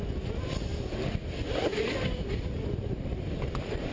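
Zero MX electric dirt bike's motor whining, rising and falling in pitch with the throttle, over a heavy rumble of wind and riding noise on the helmet-mounted microphone. A few sharp knocks as the bike goes over the bumpy dirt trail.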